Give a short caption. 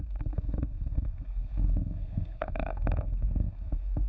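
Underwater noise picked up by a submerged camera: a heavy low rumble of water moving around the housing, with many irregular clicks and knocks and a steady low hum underneath.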